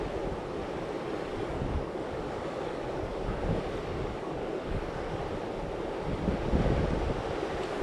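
Rushing river water, a steady hiss, with wind buffeting the microphone in irregular low gusts.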